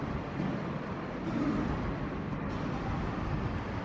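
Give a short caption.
Mercedes-Benz O-500RSD double-decker coach's diesel engine running as the bus moves and manoeuvres, over steady traffic noise.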